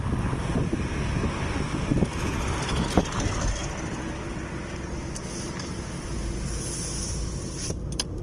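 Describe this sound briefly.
A car driving along a road, heard from inside: a low road and engine rumble.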